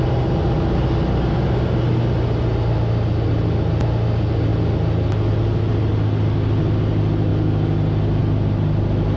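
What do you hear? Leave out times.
Van's RV-8 single-engine piston aircraft's engine and propeller droning steadily in flight during a low approach over the runway.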